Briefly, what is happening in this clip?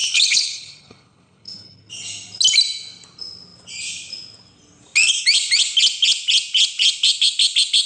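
Fischer's lovebird calling: a few short shrill calls with pauses between them.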